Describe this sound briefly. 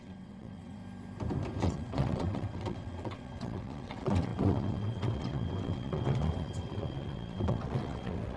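Rear-loader bin lorry (a Scania P410 twin-pack) at work: the diesel engine running steadily under a hydraulic whine from the bin lifts and compactor.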